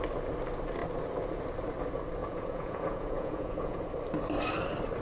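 A spoon stirring a stainless steel pot of thick, simmering tomato sauce freshly topped with olive oil, over a steady faint bubbling. One sharp clink of the spoon against the pot about four and a half seconds in.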